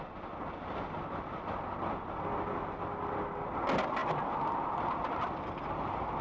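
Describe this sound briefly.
Steady road and engine noise inside a car travelling at highway speed.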